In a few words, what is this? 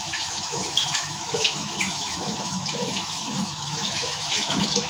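water tap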